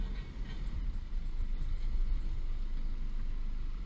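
Steady low engine rumble heard from inside a car's cabin as the car creeps forward on a ferry deck, with one short knock at the start.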